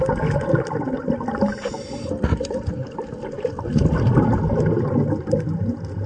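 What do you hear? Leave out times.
Muffled water noise recorded underwater.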